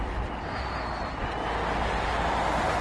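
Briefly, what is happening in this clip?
Steady road noise of a car driving at speed: tyre roar on asphalt and wind rush with a low rumble, plus a faint high whine that glides slowly down in pitch.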